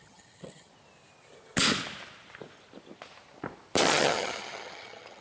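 Consumer artillery shell fired from its mortar tube: a sharp bang at launch about one and a half seconds in, then about two seconds later the shell bursts in the air with a louder bang and a hiss that fades over a second or so.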